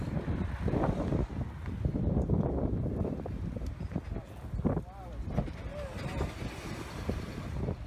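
Street sound heard on a phone microphone while walking: passing traffic under the constant rumble and buffeting of wind on the microphone. Voices of people nearby come through about five and six seconds in.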